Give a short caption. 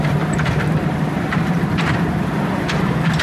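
Kiddie train ride running around its small circular track: a steady low hum from the ride.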